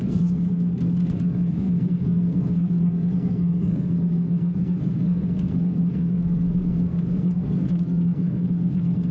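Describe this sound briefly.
Steady low cabin drone of an Airbus A350-900 taxiing under its own engine power, with a constant low hum throughout.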